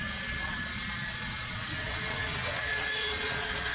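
Radio-controlled scale model Schweizer 300C helicopter by Vario flying overhead: a steady rotor and engine drone with a thin high whine, swelling slightly about two and a half seconds in.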